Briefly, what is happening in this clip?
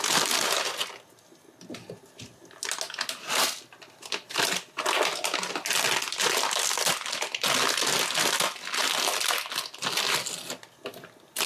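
Plastic instant-noodle packets crinkling as they are handled and opened, in bursts with short pauses between.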